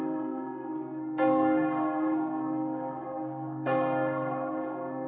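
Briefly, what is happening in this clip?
Two swinging church bells ringing together in full peal, heard close up in the belfry.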